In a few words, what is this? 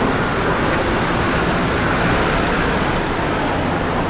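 crossing signal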